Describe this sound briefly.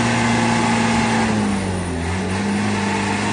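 Heavy diesel truck engine held at high revs, straining to pull a loaded truck through deep mud.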